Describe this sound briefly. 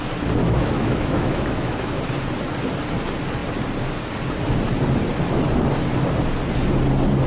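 Steady rain falling, with distant thunder rumbling in low.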